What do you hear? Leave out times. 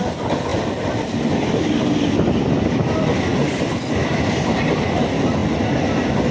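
Electric multiple unit (EMU) suburban local train running past close by, its wheels rumbling and rattling on the rails.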